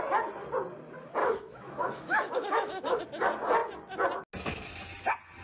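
Large shepherd-type dog barking repeatedly in a rapid run of barks, about two to three a second, cut off suddenly about four seconds in.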